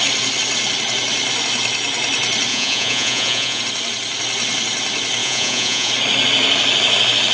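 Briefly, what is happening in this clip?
Corded drill spinning a hand-crank piston ring filer's abrasive wheel while a piston ring's end is ground against it, opening the ring's end gap. It is a steady motor whine over a grinding hiss.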